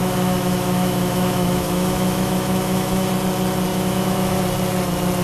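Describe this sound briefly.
Drone's motors and propellers humming steadily as heard from its on-board camera, a held chord of several steady tones.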